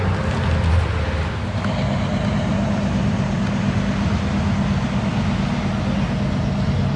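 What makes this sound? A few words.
train horn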